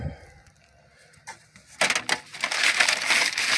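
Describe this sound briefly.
Close rustling and crackling of something being handled right by the microphone.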